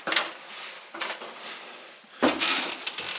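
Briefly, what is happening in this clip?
Irregular metallic clattering and knocks as lengths of sheet-metal ceiling trim and hand tools are handled.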